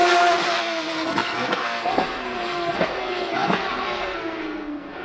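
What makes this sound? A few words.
race car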